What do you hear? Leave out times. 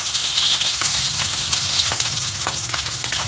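A red sea bream fillet going skin-side down into hot oil in a frying pan: after a couple of light clicks.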